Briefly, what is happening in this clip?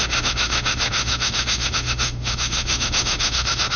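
Toothbrush bristles scrubbing a .22 rimfire suppressor part in fast, even back-and-forth strokes, working off fouling softened by foam cleaner.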